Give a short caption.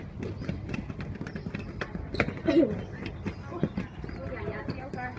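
Many quick footsteps of a group of footballers going down concrete stairs, a dense, uneven patter of footfalls.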